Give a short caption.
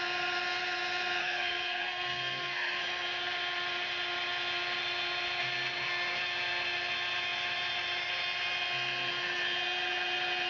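CNC milling machine's spindle running steadily while a small end mill cuts a hard drive platter: a high whine over the hiss of the cut.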